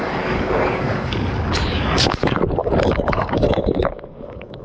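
Sea water splashing and sloshing against a bodyboard and action camera at water level as the rider paddles by hand, with a run of sharp splashes in the middle. Near the end the sound turns duller and quieter as the camera dips into the water.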